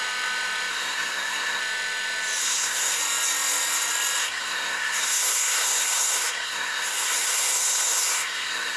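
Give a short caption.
Wood lathe running with a steady motor whine while a turning tool cuts the spinning dark wooden piece.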